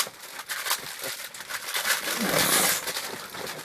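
Klondike ice cream bar's wrapper crinkling and tearing as it is bitten through: two sharp crackles in the first second, then a longer rustling tear a little past halfway.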